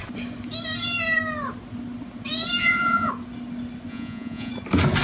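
A kitten meowing twice: two drawn-out meows, each about a second long, that drop in pitch at the end, over a faint steady hum. A loud sudden noise comes near the end.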